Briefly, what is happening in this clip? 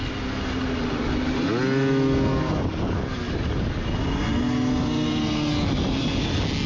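Pit bike engine heard from the rider's own bike, revving up hard and dropping back off the throttle several times as it goes through the corners.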